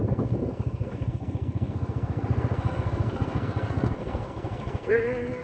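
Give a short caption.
Motorbike engine running steadily on the move along a rough road, with road noise.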